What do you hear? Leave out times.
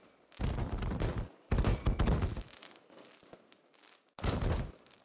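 Fireworks exploding.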